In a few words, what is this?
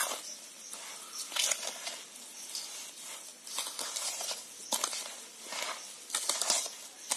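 ladle stirring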